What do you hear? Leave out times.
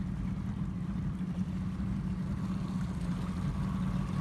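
Motorboat engine running at speed over rushing water and wind.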